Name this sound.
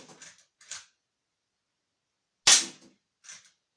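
air rifle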